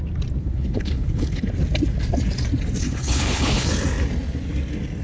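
Steady low rumble of a car cabin while driving, with a rush of noise that swells and fades about halfway through and a few light clicks.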